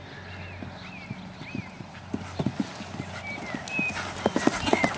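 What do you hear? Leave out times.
A pony's hooves cantering on a sand arena.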